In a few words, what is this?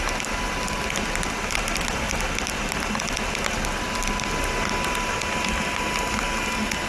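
helicopter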